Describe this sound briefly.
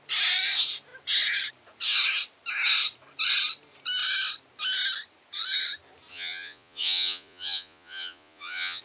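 Rat squealing over and over while caught in a cat's jaws.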